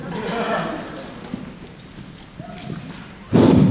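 Stage microphone and stand being adjusted and handled: faint rustles and small knocks, then a sudden loud half-second burst of noise straight into the microphone near the end.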